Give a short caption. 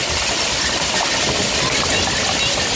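Hail and heavy rain pelting gravel and grass in a storm: a steady, dense hiss with scattered sharp ticks of hailstones striking.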